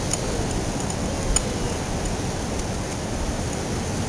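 Steady rushing noise of ocean surf, with a few light clicks over it.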